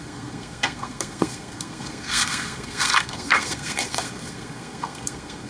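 Pages of a book being leafed through and handled: soft paper rustles and light taps, with a longer page swish about two and a half seconds in.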